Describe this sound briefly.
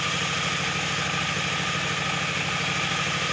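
A 24 hp diesel engine running steadily, driving a sawmill band saw as it cuts through a wood slab.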